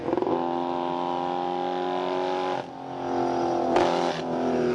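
Vintage racing motorcycle engine running at high, steady revs as it approaches. Its note drops off about two and a half seconds in, then builds up again, with a sharp crack near the end.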